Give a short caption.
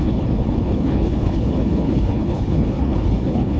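Steady cabin roar of an Airbus A321neo airliner on approach, engine and airflow noise heard from a window seat beside the engine.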